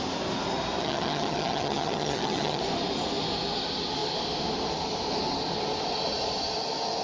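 MARTA rapid transit train pulling out of an underground station platform: a loud, steady rush of wheels on rail and car noise with a faint high whine that rises slightly.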